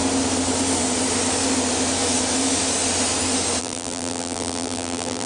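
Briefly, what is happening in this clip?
Gravity-feed paint spray gun hissing steadily as it sprays the hull, over a steady low hum.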